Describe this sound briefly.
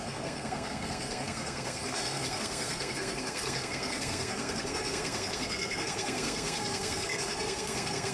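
INCA60 automatic vacuum packaging machine with CVA 20 vacuum module running, a steady, dense mechanical clatter with no pauses.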